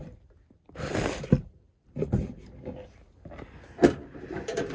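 Separate scrapes, knocks and sharp clicks of gear being handled. Near the end come the clicks of the plastic latches on a camp stove's carry case being undone.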